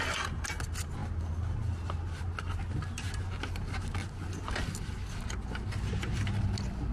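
Small clicks and light rattles of hands working a seat's wiring plug and metal seat frame loose, over a steady low hum. The hum stops abruptly shortly before the end, and a voice starts talking.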